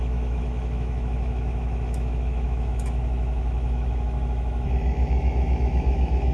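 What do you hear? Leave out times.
Acer Nitro 5 laptop GPU cooling fan running with a low, rumbling drone, the noise of a worn fan that needs replacing.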